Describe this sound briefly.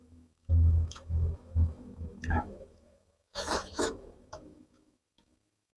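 Close-up eating sounds: a man chewing and smacking his lips over a mouthful of catfish stew and rice eaten by hand. The sounds come as irregular soft thuds and sharp clicks.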